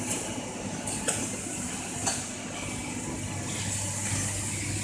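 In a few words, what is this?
cable tie gun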